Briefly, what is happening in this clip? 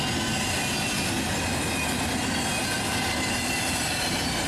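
Norfolk Southern intermodal freight cars (flatcars with semi-trailers and double-stack well cars) rolling past: a loud, steady rumble of steel wheels on rail, with thin high wheel squeal drifting in and out.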